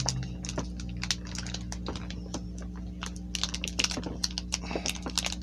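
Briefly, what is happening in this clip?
Foil wrapper of a Pokémon booster pack crinkling and tearing as it is handled and ripped open.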